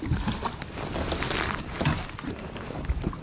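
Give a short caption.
A hooked bass splashing at the surface beside the boat as it is scooped into a landing net.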